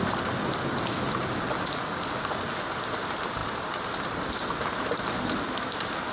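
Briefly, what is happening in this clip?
Steady rain falling during a thunderstorm, with individual drops ticking sharply close by.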